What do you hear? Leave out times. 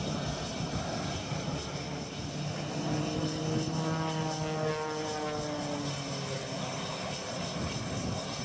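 Propeller-driven aerobatic plane making low passes.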